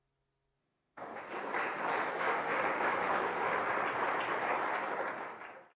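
Audience applauding at the close of a lecture, starting suddenly about a second in and cut off abruptly at the end.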